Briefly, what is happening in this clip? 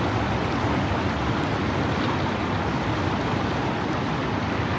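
Steady low rushing background noise with no distinct bird calls or other events.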